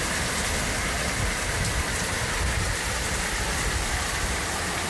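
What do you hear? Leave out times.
Heavy rain falling steadily, an even hiss of drops on grass, pavement and foliage.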